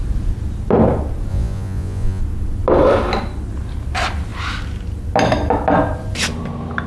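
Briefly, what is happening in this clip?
Ceramic plates and bowls being set down and moved on a table.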